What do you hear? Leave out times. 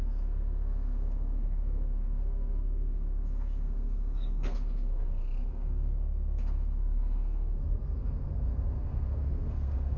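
Volvo B7 double-decker bus's diesel engine running steadily on the move, heard from inside the passenger saloon as a deep drone.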